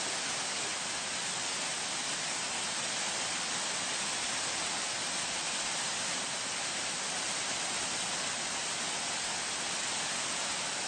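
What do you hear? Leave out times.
Kuang Si waterfall's cascades pouring into pools: a loud, steady rush of falling water.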